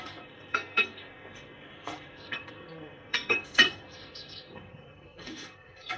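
Scattered sharp metal clinks and knocks as a steel bar and tools are worked against a stationary Ruston Hornsby diesel engine, the loudest about three and a half seconds in; the engine is not running.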